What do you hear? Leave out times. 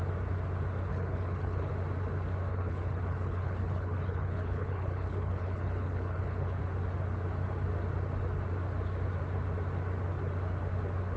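A steady low hum fills an empty room.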